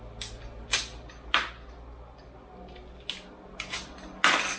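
Plastic parts bag of corner brackets being cut open with a utility knife and handled: a string of short, sharp crinkles and clicks, with a louder rustle of the plastic about four and a half seconds in.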